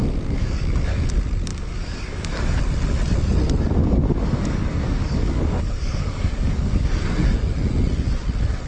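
Strong wind rumbling over an action camera's microphone while a mountain bike rolls over sandstone slickrock, with a few light clicks and rattles from the bike.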